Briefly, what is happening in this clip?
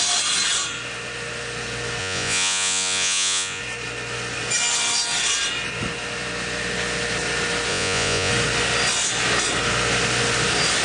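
Sears Craftsman radial arm saw running and being pulled through a wooden block.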